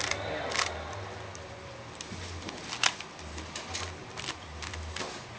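Plastic Rubik's cube being turned quickly by hand: irregular clicks and rattles of the layers snapping round, with one sharp click a little over two and a half seconds in.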